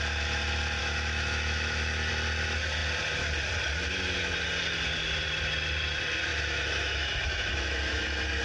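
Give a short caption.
The 1200cc air-cooled Volkswagen flat-four of a Formula Vee race car running hard, its pitch climbing steadily as the car accelerates.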